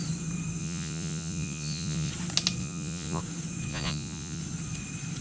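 Forest insects droning steadily and high-pitched, with a few short high chirps. A couple of sharp clicks come near the middle.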